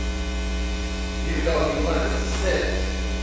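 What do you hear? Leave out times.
Steady low electrical mains hum with a stack of steady higher tones above it, the loudest thing on the recording.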